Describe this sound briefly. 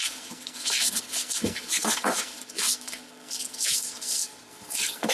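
A cardboard helmet box and its paper insert being handled: irregular rustling and scraping.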